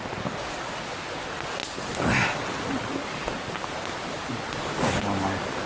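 Wood campfire crackling, with irregular sharp pops over a steady hiss. A short low voice sound comes about five seconds in.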